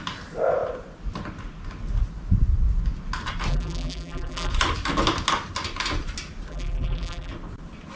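Light clicking and rustling of hands fitting a wire and its terminal onto a holding-tank level sensor, with a few low bumps of handling; the clicks come thickest in the middle.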